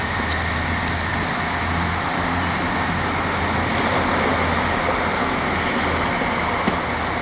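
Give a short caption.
A steady low hum, as of an engine or machine running, over an even outdoor noise. Above it, insects buzz high in a fast, even pulse.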